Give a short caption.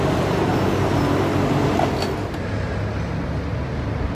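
Steady low rumble of outdoor background noise.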